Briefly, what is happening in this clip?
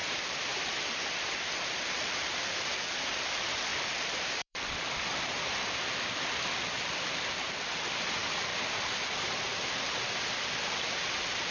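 Steady rushing of creek water running over rocks and a waterfall pouring into a pool.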